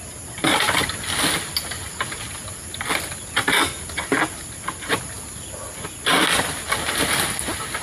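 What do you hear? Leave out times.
Oil palm fronds being cut with a long-pole pruning sickle.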